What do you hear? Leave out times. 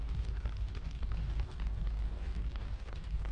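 Fire burning with a steady deep rumble and constant crackling.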